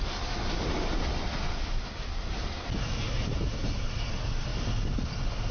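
Passenger train running at speed, heard from inside a carriage at an open window: a steady rumble of wheels on rail with a rush of air, and a few clicks of rail joints about two and a half to three and a half seconds in.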